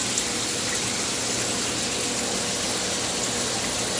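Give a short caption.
Steady rush of circulating water with a low hum from saltwater aquarium pumps and filtration, unchanging throughout.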